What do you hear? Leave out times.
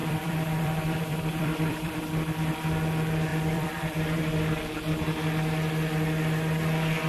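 Steady hum of a propeller-driven aircraft motor close to the microphone, holding one pitch with a stack of overtones over a light rushing hiss.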